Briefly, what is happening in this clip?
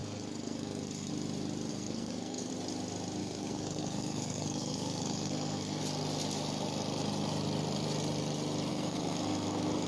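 Honda walk-behind lawn mower engine running steadily while cutting grass.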